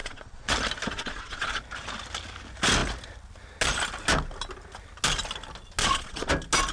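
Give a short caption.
Old television sets being smashed in a steel dumpster: a dozen or so hard, irregular blows, with plastic casings cracking and glass breaking.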